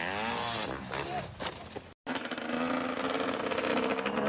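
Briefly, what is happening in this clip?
Dirt bike engines. First a motocross bike's engine revs up and down several times, its pitch rising and falling. After a brief cut to silence, a small dirt bike engine runs steadily under throttle, heard from a following motorcycle.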